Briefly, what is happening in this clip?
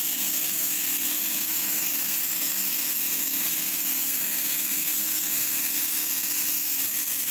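Paint spray gun spraying a base coat: a steady hiss of air and paint over a constant motor hum from the spray unit.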